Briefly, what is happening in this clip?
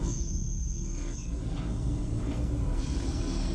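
Tornos DT 26 Swiss-type CNC lathe turning a spool valve dry with custom carbide form tools.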